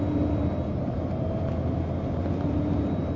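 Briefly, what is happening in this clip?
A 2002 MCI D4000 coach's Detroit Diesel Series 60 engine drives the bus, heard from the rear of the passenger cabin as a steady low drone.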